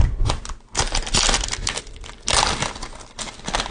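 Foil wrapper of a trading-card pack crinkling as gloved hands handle it, in a few short, faint bursts.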